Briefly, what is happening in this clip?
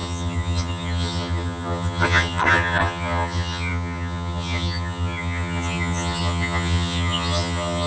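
A serving spoon knocking against a stainless steel bowl.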